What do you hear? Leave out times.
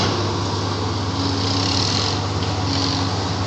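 JCB 205 tracked excavator's diesel engine running steadily under working load as the bucket digs into rubble, with a hiss that swells and fades and a few short knocks of the bucket against broken concrete.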